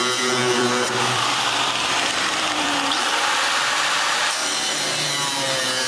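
Angle grinder with a silicon carbide masonry cut-off disc cutting through the steel floor of a 1964 Ford F100 pickup bed. The sound changes about half a second in, turning noisier and losing its motor whine, then returns to it about four seconds in.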